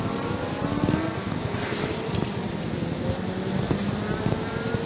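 Street traffic and wind noise picked up by an action camera worn on a riding cyclist's chest, with vehicle engines rising in pitch several times. Two sharp knocks stand out, about a second in and near the end.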